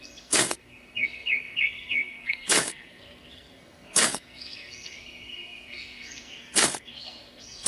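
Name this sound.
water pouring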